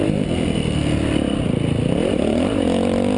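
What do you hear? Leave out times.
Dirt bike engine under race riding, heard close from the rider's helmet camera, its revs rising and falling many times as the throttle is worked over rough ground.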